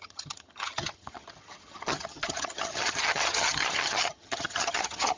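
A sealed trading card box being cut open with a box cutter and its lid and packs handled: a few clicks, then a dense stretch of crinkling and crackling of wrapper and cardboard from about one and a half to four seconds in.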